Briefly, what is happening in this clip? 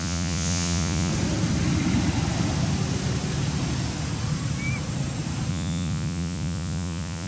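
Steady loud rushing noise with a heavy low rumble: wind buffeting the microphone.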